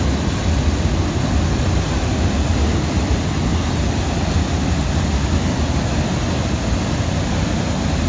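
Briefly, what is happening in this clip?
Waterfall at full flow pouring over rock ledges.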